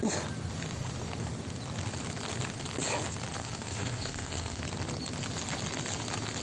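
Light drizzle pattering steadily in fine, irregular ticks, with two sharp, loud taps, one near the start and one about three seconds in.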